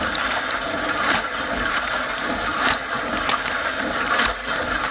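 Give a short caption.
Bosch dishwasher running its wash cycle, heard from inside the tub: a steady rush of water spray, broken by frequent sharp ticks as jets and drops strike the racks and the camera.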